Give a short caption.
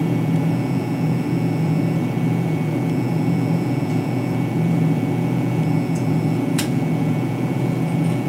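A steady low machine hum with a thin high whine runs throughout.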